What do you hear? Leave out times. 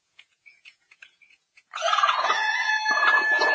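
A hen sitting on her nest calls in two noisy bouts.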